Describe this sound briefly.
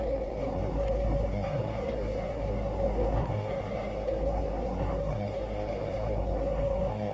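Steady machine hum with one strong pitch and several fixed overtones over a low rumble, from a running heated LCD screen separator machine.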